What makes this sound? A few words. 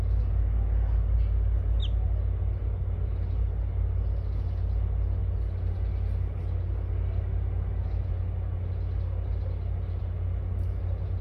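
chick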